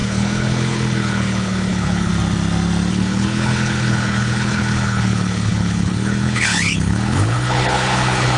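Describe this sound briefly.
Predator 670cc V-twin engine on a stump grinder running loud; after a break.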